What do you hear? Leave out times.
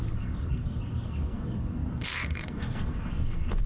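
Handling of a wire two-ring crab net as raw chicken bait is fastened onto it with a plastic zip tie.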